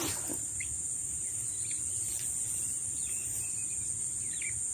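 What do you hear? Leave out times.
Steady high-pitched insect chorus, a continuous trill, with a few faint bird chirps.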